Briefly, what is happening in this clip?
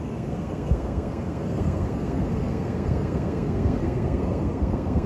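Ocean surf breaking and washing up a sandy beach.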